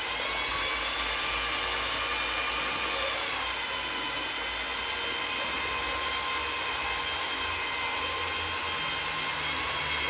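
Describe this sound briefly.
Electric drill with a paddle mixer stirring white emulsion paint in a bucket, its motor whining steadily.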